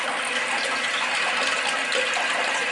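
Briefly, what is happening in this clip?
Test flush of a toilet fitted with a new Fluidmaster Performax flush valve repair kit.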